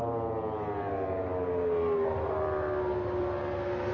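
Aprilia MotoGP bike's V4 engine running at high revs. The note sinks slowly in pitch, then rises a little near the end.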